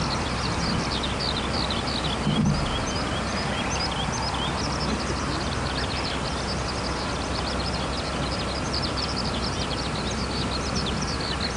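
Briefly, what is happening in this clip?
Many small birds chirping over a steady outdoor background hum, with a few soft low thuds.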